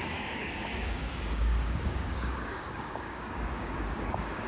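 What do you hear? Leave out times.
Street ambience of road traffic: a steady background of vehicles, with cars passing close several times, each swelling and fading with a low rumble.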